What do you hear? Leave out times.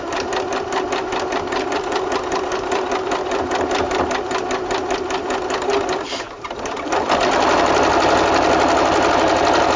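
Electric home sewing machine stitching a zigzag along the edge of knit fabric.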